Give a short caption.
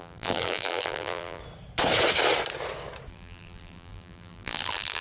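Suppressed AR-style rifle fitted with an AB Suppressors A-10 Warthog suppressor, fired in five quick strings of several shots each.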